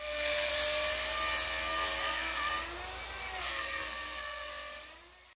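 A motor running with a steady pitched whine of several tones that sag and rise in pitch midway. It starts and cuts off abruptly.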